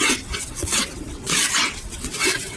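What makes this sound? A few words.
knitting needles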